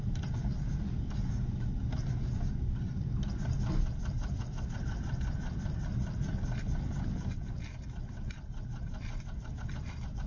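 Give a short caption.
Small model steam engine running at speed: a fast, even run of clicking strokes over a steady low hum.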